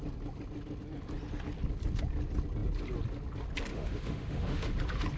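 A small fishing boat's engine running steadily, a low hum under wind and sea noise, with a few sharp clicks over it.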